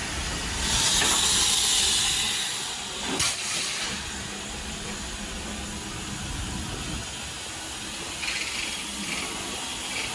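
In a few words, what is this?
steam locomotive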